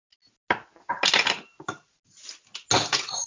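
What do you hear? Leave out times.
Scattered knocks and clinks from someone moving things about in a home bar and kitchen.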